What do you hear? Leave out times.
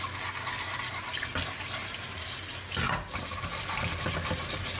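Kitchen tap running into a stainless steel sink while a long bristle bottle brush is rinsed and rubbed under the stream, with a few sharp knocks.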